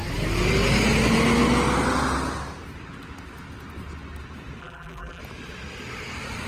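City bus pulling away from the stop. Its engine and drivetrain whine rise in pitch for about two seconds as it accelerates, then drop off to a lower, steady traffic noise about two and a half seconds in.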